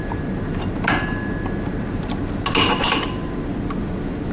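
Steel wheel puller clinking against a pump impeller as its three legs are fitted around the impeller's edge. There is one sharp clink with a brief ring about a second in, then a few quick clinks together about three seconds in.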